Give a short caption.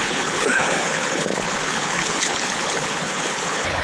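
Shallow, rocky trout stream running.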